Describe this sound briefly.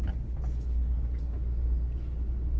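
Steady low rumble, with a few faint knocks and rustles as several people sit down on chairs.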